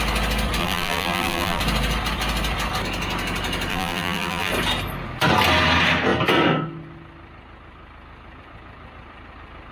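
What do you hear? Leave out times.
Skid steer's engine running hard under load with a strong low rumble.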